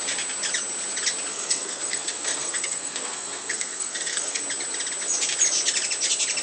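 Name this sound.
hummingbird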